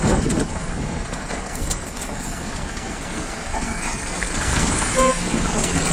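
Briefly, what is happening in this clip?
Off-road vehicle's engine running as it drives over a rough gravel road, with knocks and rattles from the road, heard through an open side window.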